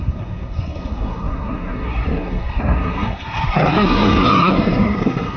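Electric RC truck running on dirt, its motor whining over the noise of its tyres, swelling to its loudest about four and a half seconds in and then fading as it moves off.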